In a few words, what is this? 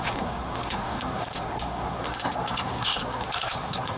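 camping stove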